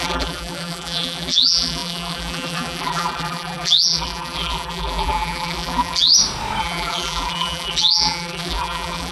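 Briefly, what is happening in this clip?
Olive-backed sunbird calling.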